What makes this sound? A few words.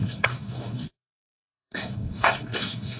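room noise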